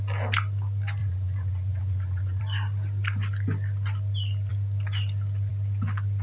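Close-miked chewing of a mouthful of fried rice (nasi goreng), small mouth clicks at irregular intervals, over a steady low hum.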